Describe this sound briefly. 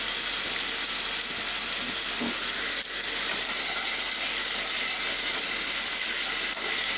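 Chicken pieces sizzling steadily in hot oil in a nonstick pot, with scattered clicks of chopsticks against the pot as the pieces are turned.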